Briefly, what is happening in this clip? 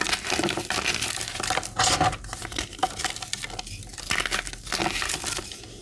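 Reformed gym chalk blocks crushed and crumbled by hand: dry crunching and crackling in bursts, with sharp snaps as pieces break and a few short pauses.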